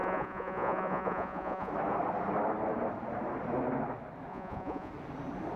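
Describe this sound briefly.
Jet noise from a formation of Kawasaki T-4 jets flying an aerobatic display.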